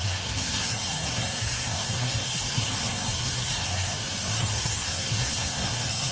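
UH-60 Black Hawk's gas turbine running steadily: a constant high-pitched whine over a rushing hiss, with a low rumble underneath.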